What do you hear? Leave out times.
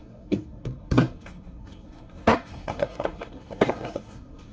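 Cardboard trading-card box and its insert being opened and handled: irregular clicks, scrapes and knocks against hands and the table.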